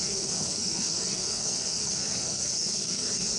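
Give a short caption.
Dense, steady chorus of insects shrilling without a break, high-pitched.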